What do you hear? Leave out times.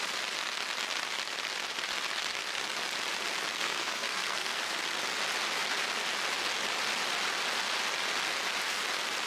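Summer rain shower falling steadily and evenly.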